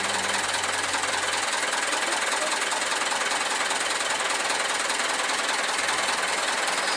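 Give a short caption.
Diesel truck engine idling close by: a steady clatter and hiss.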